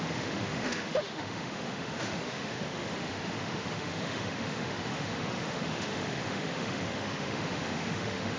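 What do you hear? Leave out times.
Steady rush of a fast-flowing river, an even wash of water noise.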